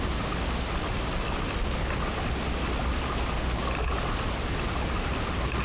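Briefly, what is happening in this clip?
Kayak being paddled on a calm river: a faint, steady wash of water with a few soft paddle splashes.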